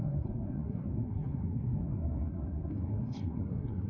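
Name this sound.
rumble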